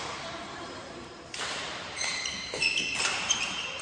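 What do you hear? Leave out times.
Badminton rally.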